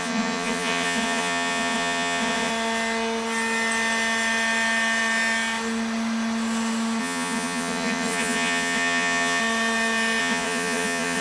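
Homemade CNC carving machine's spindle motor running steadily with a whine while its engraving bit cuts into a block of candle wax; the higher tones of the whine change every few seconds as the tool moves.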